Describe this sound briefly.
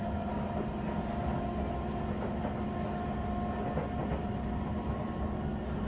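Kawasaki Heavy Industries C151 metro train heard from inside the car while running along the line.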